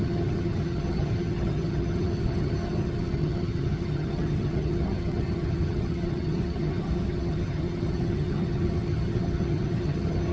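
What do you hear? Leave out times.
Steady hum inside a standing tram: a constant low rumble with a fixed tone from the tram's onboard equipment running while the car waits.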